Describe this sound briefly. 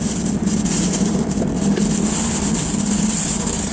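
Small kitchen knife cutting a steamed chicken loaf into cubes on a plastic cutting board: a few soft taps of the blade on the board over a steady background hum and hiss.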